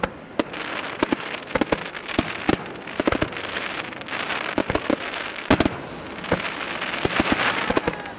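Starmine fireworks barrage: shells launching and bursting in rapid fire, several sharp bangs a second over a steady hiss, with the loudest bang about five and a half seconds in.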